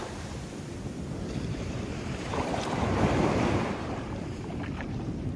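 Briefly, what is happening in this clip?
Low surf breaking and washing up a sandy beach in four slow surges.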